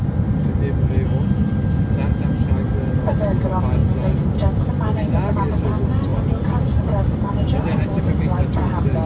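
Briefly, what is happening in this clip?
Steady low drone of an airliner cabin in flight: engine and airflow noise, even in level throughout.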